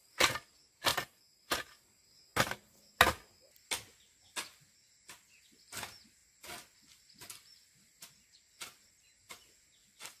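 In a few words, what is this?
hoe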